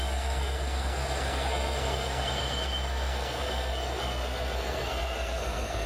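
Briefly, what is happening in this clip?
Diesel locomotives of a freight train passing close: a Norfolk Southern EMD SD70ACe leading, with a Union Pacific GE unit and an NS EMD unit behind it. A loud, steady low engine drone with a high whine and a few sharp clicks.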